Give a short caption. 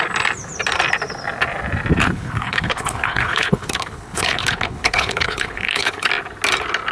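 Glass marbles clicking and rolling through a wooden marble run: a rolling ball works the step mechanism that lifts a row of marbles up one step each, giving a dense, irregular clatter of small clicks and clacks.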